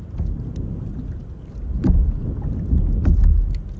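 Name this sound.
wind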